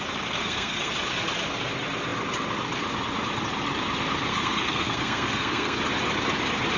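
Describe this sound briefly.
Heavy diesel truck engines idling, the sound growing gradually louder.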